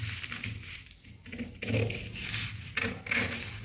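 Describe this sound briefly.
Tailoring scissors cutting through double-folded pattern paper along a marked sleeve outline: a series of uneven snips with the paper rustling between them.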